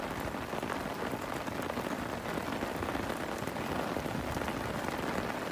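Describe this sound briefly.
Heavy rain pouring onto a flat concrete rooftop, a dense steady hiss of drops.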